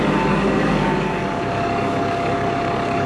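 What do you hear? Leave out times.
Kubota L3940 tractor's three-cylinder diesel engine running steadily.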